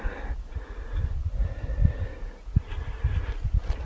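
Wind buffeting the camera microphone: a faint, irregular low rumble with occasional soft thumps.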